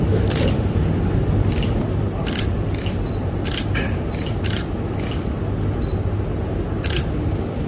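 Camera shutters clicking: about nine short, sharp clicks at irregular intervals, over a steady low background hum.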